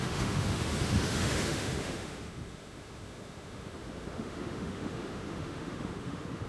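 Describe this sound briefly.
Sea surf washing on the shore.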